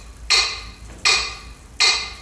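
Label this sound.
metronome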